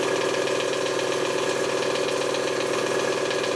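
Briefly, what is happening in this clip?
Tabletop electric candyfloss machine running, its motor spinning the heated sugar head with a steady mechanical hum while floss is being spun.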